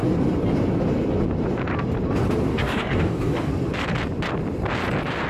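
Wind buffeting the microphone over the steady rumble of a San Francisco cable car running on its rails. A few short clatters come in the middle.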